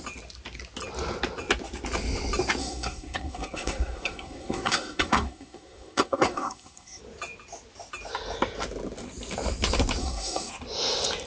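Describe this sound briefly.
Small screwdriver working the screw terminals of a solar charge controller while cables are handled.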